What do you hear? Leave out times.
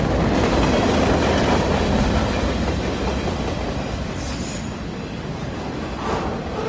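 Freight cars of a long CN freight train rolling past at track speed: a steady rumble of steel wheels on rail that swells and fades as the cars go by, with clicks over rail joints and a few brief high-pitched wheel squeals.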